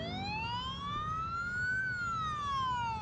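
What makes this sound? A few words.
siren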